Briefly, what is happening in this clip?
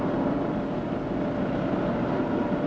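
Combine harvester engines running, a steady mechanical drone that grows gradually louder.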